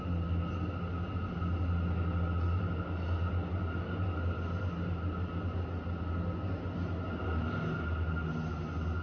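New York City Subway train running with a steady low rumble, a continuous high whine over it.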